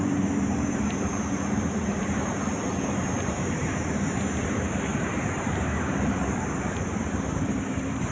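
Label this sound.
outdoor ambience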